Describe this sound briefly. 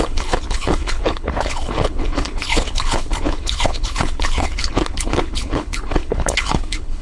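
Shaved ice crunched and chewed close to the microphone: a dense run of short, crisp crunches, with a metal spoon scooping through the ice in a glass bowl.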